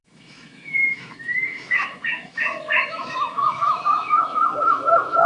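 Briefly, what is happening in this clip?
A bird calling.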